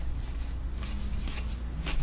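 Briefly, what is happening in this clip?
A stack of cardboard baseball trading cards being thumbed through by hand.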